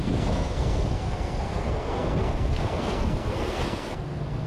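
Ocean surf breaking and washing over rock boulders, with wind rumbling on the microphone.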